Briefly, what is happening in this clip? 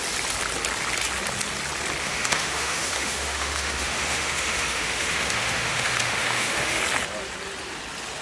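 Chunks of meat frying in deep hot oil in a huge cauldron, a steady sizzle like heavy rain.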